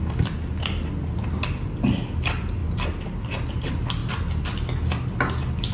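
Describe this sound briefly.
Close-miked eating sounds of a person eating biryani, curry and raw salad with his hand: wet chewing, lip smacks and small mouth clicks.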